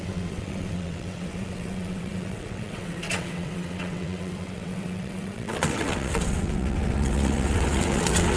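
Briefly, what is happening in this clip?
Heavy truck's diesel engine running.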